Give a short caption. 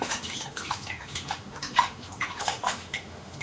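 Water splashing and dripping in a plastic cup as fingers are rinsed in it.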